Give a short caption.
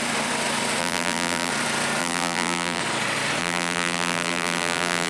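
Timber King 1200 portable band sawmill running steadily under load, its engine driving the band blade through a log in one continuous cut.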